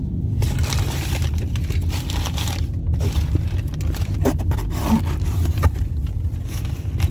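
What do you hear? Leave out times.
Crumpled packing paper rustling and crackling as it is pulled out of a cardboard box, in several uneven bursts.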